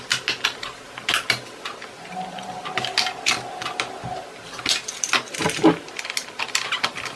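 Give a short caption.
Irregular light clicks and taps of hard plastic parts and a small screwdriver as a toy gun's plastic case is handled and screwed together.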